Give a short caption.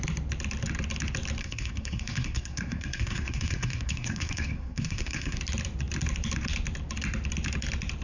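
Continuous fast typing on a custom aluminium-cased mechanical keyboard with lubed Greetech Black linear switches, a polycarbonate plate and PBT keycaps: a dense, steady stream of keystrokes.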